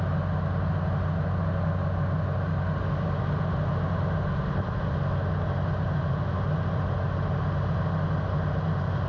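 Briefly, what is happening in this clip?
Flex-wing microlight trike's engine and propeller droning steadily in flight.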